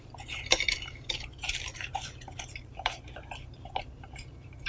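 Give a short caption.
Sliced onions tipped from a small glass bowl into a large glass mixing bowl.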